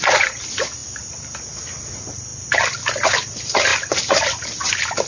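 Liquid fertilizer solution (potassium nitrate and boron fertilizer mixed in water) scooped from a plastic bucket and poured onto the soil, sloshing and splashing in short bursts, with a quieter spell of about two seconds about half a second in.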